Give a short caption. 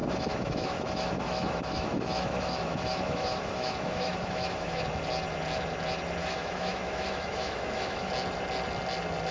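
Electric tongue jack on a travel trailer running as it retracts.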